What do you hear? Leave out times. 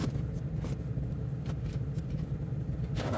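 Small clicks and scrapes of a screwdriver and wires being handled at a furnace control board, over a steady low rumble.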